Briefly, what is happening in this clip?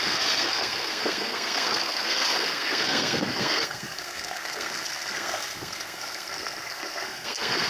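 Water splashing and rushing along the hull of a small sailboat under way, with wind buffeting the microphone.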